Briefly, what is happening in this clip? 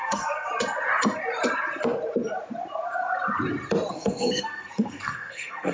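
A cleaver and a large threadfin fish knocking against a wooden chopping block while the fish is handled and cut: about nine sharp knocks.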